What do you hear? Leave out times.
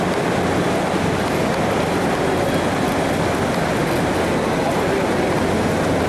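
Steady, loud rushing noise of a busy airport arrivals forecourt: crowd and traffic din with no clear voices standing out.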